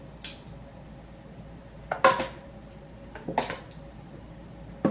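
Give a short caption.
Metal kitchen tongs clinking against a pot and tomatillos dropping into a plastic blender jar.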